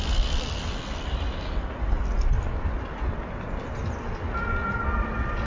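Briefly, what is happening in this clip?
City street noise: a steady low traffic rumble with vehicles passing.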